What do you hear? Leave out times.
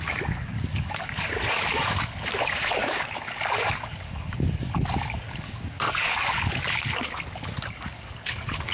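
Shallow muddy water sloshing and splashing in irregular bursts as a plastic basket is swept through it and bare feet wade in the mud.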